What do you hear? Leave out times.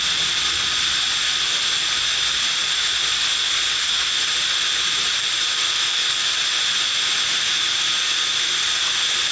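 Steady, even hiss with no events in it, strongest in a high band: the recording's own background noise with nothing else sounding.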